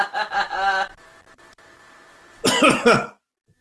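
Human laughter: a short pulsing run of laughs near the start and a louder burst of laughter near the end.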